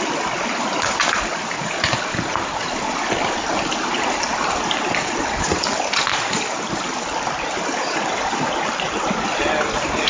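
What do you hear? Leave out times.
A shallow, rocky river runs steadily over stones, with a few short splashes and clacks of rocks as a gold-prospecting sluice box is set into the current.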